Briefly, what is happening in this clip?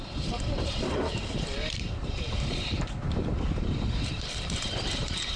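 Spinning reel being cranked to retrieve line.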